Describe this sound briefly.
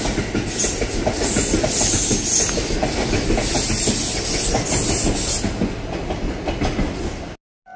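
JR East E001 series Train Suite Shiki-shima passing, a steady rumble of wheels on rail with frequent clicks over joints and points. It opens with a short run of horn-like tones at different pitches.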